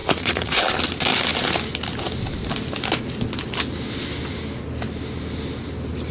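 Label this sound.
card pack wrapper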